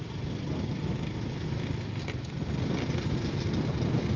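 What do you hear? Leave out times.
Motorcycle engine running steadily while riding, with wind rushing over the microphone.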